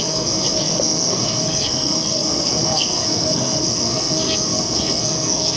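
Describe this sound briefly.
A steady high-pitched drone of insects, with scattered short sharp clicks throughout.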